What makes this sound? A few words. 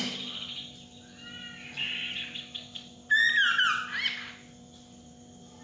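songbird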